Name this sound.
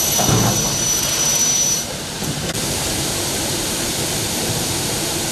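cutting saw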